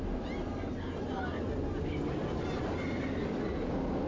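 Nemesis Reborn's inverted steel roller coaster train running along its track as a steady rumble, with people's voices over it. The sound drops out for an instant just after the start.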